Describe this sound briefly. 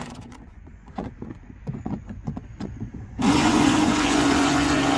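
Cordless electric ratchet driving screws into the fuse box cover.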